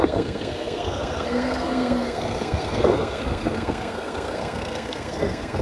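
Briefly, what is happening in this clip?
Wind buffeting the microphone over the steady rumble of a heavy truck's diesel engine running at a distance.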